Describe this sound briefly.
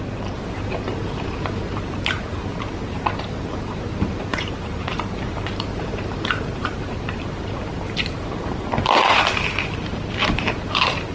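Close-miked eating of crusty bread and cheese: small mouth clicks.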